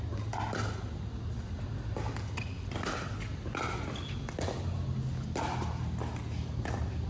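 Pickleball rally: paddles striking a hollow plastic pickleball, with short, sharp pops at irregular intervals about a second apart, some of them ball bounces on the court.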